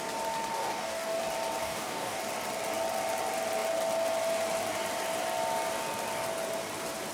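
O gauge model passenger train running at track speed, led by Lionel scale Santa Fe F3 diesels: a steady whir of electric motors and wheels on three-rail track, with a whine that shifts in pitch and swells a little as the train passes close by mid-way.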